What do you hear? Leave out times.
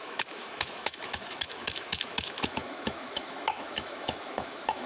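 Wooden pestle pounding red chillies in a mortar.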